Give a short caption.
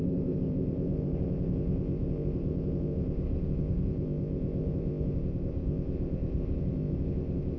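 Ford Focus RS mk3's turbocharged 2.3-litre four-cylinder engine pulling hard at speed, heard inside the cabin with heavy tyre and road noise.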